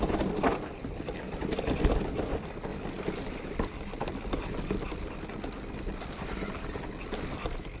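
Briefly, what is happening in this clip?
Mountain bike riding over a rough trail: tyres rolling on the dirt and a constant scatter of clicks and knocks from the chain and frame over the bumps.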